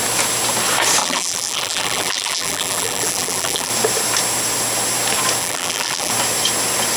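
Heavy thunderstorm rain heard from indoors: a steady hiss with irregular taps and crackles, busiest about one and a half to two and a half seconds in.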